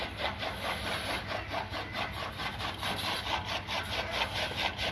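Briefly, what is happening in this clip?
Water buffalo eating chopped green fodder from a trough.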